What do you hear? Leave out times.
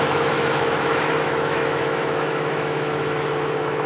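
ACA P-50 rotating outdoor warning siren sounding a long, steady tone that drifts slowly lower in pitch.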